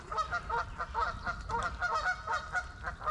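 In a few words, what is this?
goose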